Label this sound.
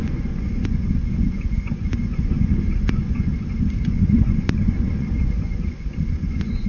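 rumble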